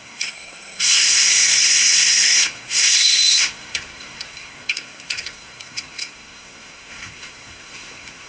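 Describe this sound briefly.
Cordless drill-driver turning screws in a copier's frame, in three short runs.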